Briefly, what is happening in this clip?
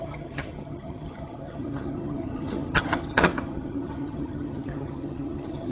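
Handling knocks and clunks around a Mercedes C280's open trunk.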